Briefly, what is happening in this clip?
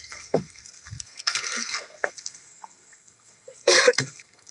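Shallow seawater splashing and trickling in irregular bursts, with scattered knocks and clicks, as the water is disturbed by hand-catching fish.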